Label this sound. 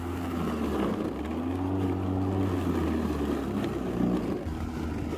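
lawn mower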